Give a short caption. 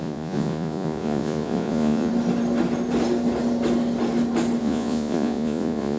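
Trolleybus running along the road, heard from inside: a steady electric motor whine over road rumble and body rattles.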